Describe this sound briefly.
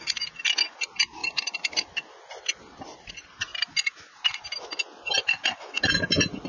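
Metal clinks, knocks and rattles as a double cardan drive shaft coupling yoke and U-joint cross are turned and fitted by hand, with a high squeaking tone that comes and goes through much of it.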